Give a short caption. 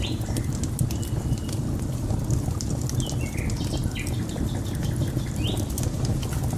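Wood fire crackling over a steady low rumble, with songbirds chirping and trilling on and off throughout.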